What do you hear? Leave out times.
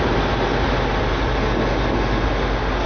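00 gauge model trains running on the layout track.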